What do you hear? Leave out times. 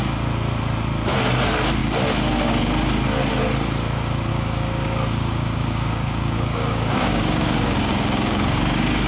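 A 14 hp petrol wood chipper's single-cylinder engine running at a steady high speed while branches are fed in. Several stretches of harsh chipping noise come as the blades bite into the wood, and the engine note dips briefly under the load.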